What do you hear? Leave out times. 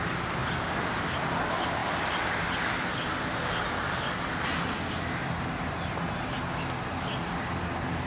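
Steady jet roar of a Boeing 737-200's Pratt & Whitney JT8D engines as the airliner rolls down the runway after landing. Crows caw a few times over it.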